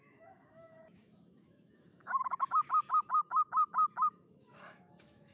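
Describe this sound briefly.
Zebra dove (perkutut) cooing in phrases of rapid staccato notes, seven phrases in all.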